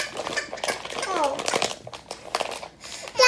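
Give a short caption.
Children's voices with the crinkle of a foil snack bag being handled.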